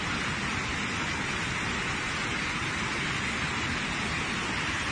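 Steady rushing of a muddy flash-flood torrent sweeping through a street.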